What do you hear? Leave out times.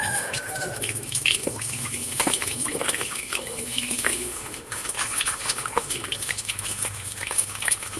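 Water running from a tap and splashing over hands and onto the concrete as mushrooms are rinsed by hand, with many irregular splashes and drips.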